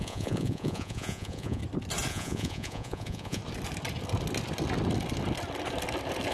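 Scattered metallic clicks and knocks as nuts and bolts are worked on a steel headache rack's mounting brackets, over a low outdoor rumble that grows louder toward the end.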